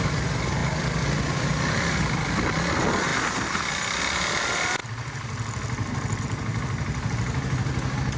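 Suzuki Raider 150 Fi's single-cylinder engine running at low revs as the bike rides slowly. About halfway the sound changes abruptly, and the engine runs on steadily at near idle as the bike rolls to a stop.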